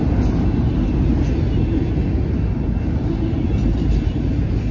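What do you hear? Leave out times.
Freight train cars rolling past on the rails in a steady, loud rumble, with a few brief high-pitched wheel squeals.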